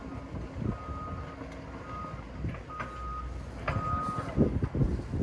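A heavy demolition machine's reversing alarm beeping, a single high tone about once a second, over the low rumble of its diesel engine. A few knocks of debris or metal, the loudest near the end.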